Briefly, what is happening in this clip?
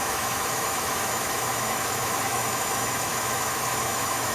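8mm film projector running: a steady motor hum and fan hiss with a few constant tones, unchanging throughout.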